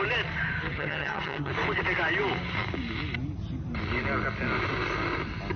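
People talking and calling out over one another, with a low steady hum underneath.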